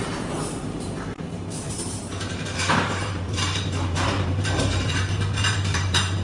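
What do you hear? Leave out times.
Ceramic plates and cutlery clattering as they are handled and stacked on a stainless steel counter: a string of irregular clinks and knocks. A steady low hum runs underneath.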